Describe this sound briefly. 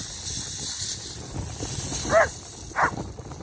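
German Shepherd dog barking three short, sharp times.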